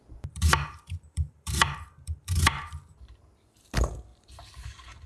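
A knife chopping vegetables on a cutting board: four heavy chops roughly a second apart.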